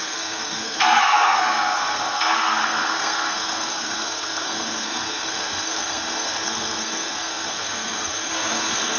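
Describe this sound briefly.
TIG welding arc on carbon steel pipe, a steady hiss with a faint high-pitched whine.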